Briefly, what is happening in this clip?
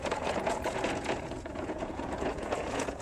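A child's plastic push toy with wheels rattling and clattering as it is pushed over the ground.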